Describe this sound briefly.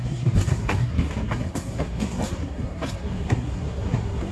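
Passenger train coach wheels clattering over rail joints and points, heard from an open coach doorway.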